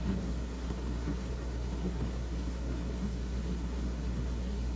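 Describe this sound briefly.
Steady electrical mains hum on the recording.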